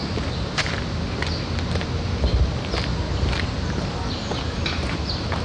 Soundscapes > Urban
050 DMBPARK AMBIENT BIRDS TRAFFIC PEOPLE FARAWAY-FOUNTAIN
birds, park, ambient, traffic, fountain, people